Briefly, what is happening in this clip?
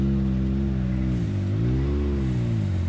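Can-Am Maverick X3 side-by-side engine, heard from inside the cab, revving up and down as the throttle is worked.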